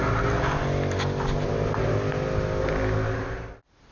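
Ursus C-360's four-cylinder diesel engine idling steadily, heard close up from under the tractor; the sound cuts off abruptly near the end.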